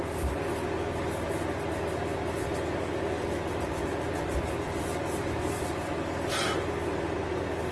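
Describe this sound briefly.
Alloy wheel being sanded by hand, an abrasive rubbed steadily back and forth over the painted spokes and rim to scuff the paint before refinishing.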